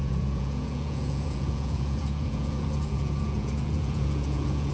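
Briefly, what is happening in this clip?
Yanmar tractor's diesel engine running steadily at an even speed while working a rotary tiller through mud.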